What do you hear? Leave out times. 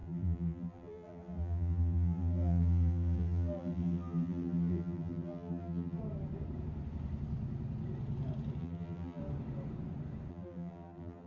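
Low rumble of a vehicle engine with indistinct voices.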